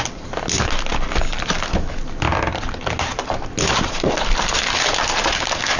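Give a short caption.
Plastic wrapping and foil trading-card packs crinkling and rustling as they are handled.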